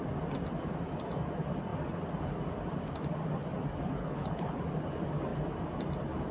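Computer mouse clicks, five spaced out, some as quick double clicks, over a steady low hum of room noise.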